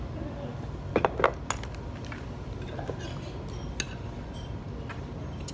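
A metal serving spoon and chopsticks clinking against a plate as food is scooped up. There is a quick cluster of sharp clinks about a second in and a few lighter ones later, over a steady low background hum.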